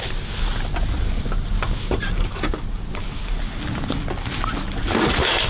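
Wire-mesh live trap holding a raccoon rattling and clicking as it is handled, scattered sharp metal clicks and knocks, with a burst of leaf and brush rustling about four and a half seconds in.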